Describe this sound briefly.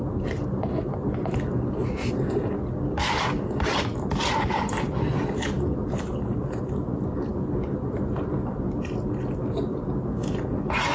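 A person eating spaghetti carbonara from a paper cup: three short clusters of chewing and mouth sounds, mixed with the utensil scraping in the cup, over a steady low hum.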